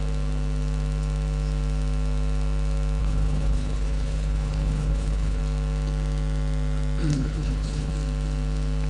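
Steady electrical mains hum from a microphone and sound-system line, with no recitation. A faint, brief voice is heard about six and a half seconds in.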